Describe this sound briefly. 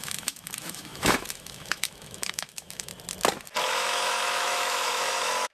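A wood fire crackling, with a couple of thuds as split logs are tossed into the fire pit.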